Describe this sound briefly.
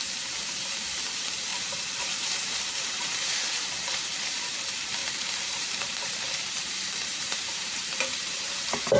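Ground pork sizzling in an oiled nonstick frying pan while being stirred and broken apart with cooking chopsticks: a steady high frying hiss.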